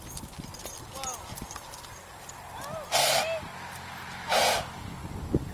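Horse's hoofbeats on grass as a loose Saddlebred slows from a trot and stops. Two short, loud, breathy bursts come in the second half, about a second and a half apart.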